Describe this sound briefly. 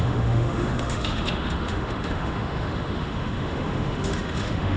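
Bicycle riding recorded from a bike-mounted action camera: a steady rumble of wind and road noise, with many small clicks and rattles from the bike over bumps and a few sharper knocks.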